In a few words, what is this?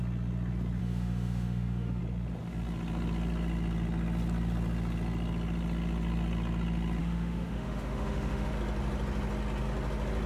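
boat engine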